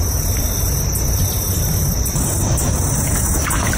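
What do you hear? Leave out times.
Steady high-pitched insect chorus.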